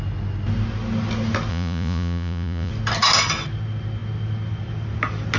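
A knife cutting through a toasted sandwich on a wooden chopping board, with one short loud crunch of the toast a little past halfway through, then two light clinks as a sandwich half goes onto a ceramic bowl. A steady low hum runs underneath.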